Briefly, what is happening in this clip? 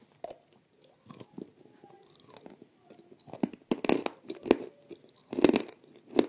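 Close-up biting and chewing of dry edible Ural clay: irregular sharp crunches as pieces break off, with crumbly chewing between them.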